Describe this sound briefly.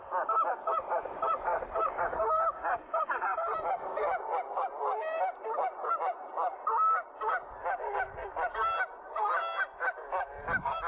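Goose honking: a dense, unbroken run of short, rapid honks.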